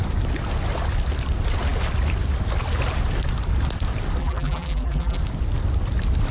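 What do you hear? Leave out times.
Fire crackling with irregular sharp pops, a few of them louder, over steady running and trickling water.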